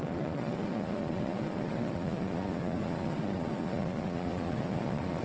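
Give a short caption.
Soya-chunk plant machinery running: electric-motor-driven screw conveyors and a mixer give a steady, unbroken drone, a few steady hum tones over even noise.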